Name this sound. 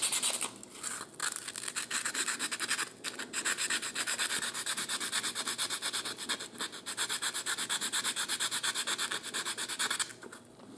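sandpaper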